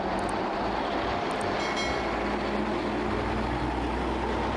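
Container-hauling semi-truck driving past close by, a steady loud mix of engine and tyre noise, with a brief high squeal a little past one and a half seconds in.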